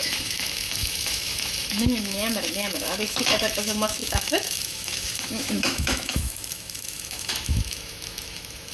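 Flatbread dough sizzling in a hot nonstick frying pan, a steady hiss of frying. Several sharp taps from a plastic slotted spatula against the bread and pan.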